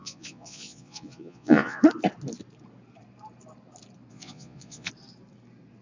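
Light crinkling and clicking of a clear plastic bag and card sleeve being handled, with a brief snatch of a voice about two seconds in.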